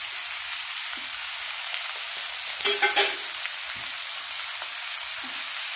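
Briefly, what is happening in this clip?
Chopped onions sizzling in hot oil in a kadai as they are sautéed for a tempering, with a slotted spoon stirring and clinking against the pan a few times.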